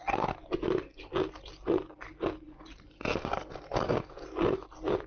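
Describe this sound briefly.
Close-up crunching and chewing of frozen blue ice bitten off a slab.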